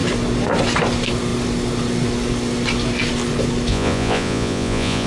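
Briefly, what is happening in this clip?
Paper handling.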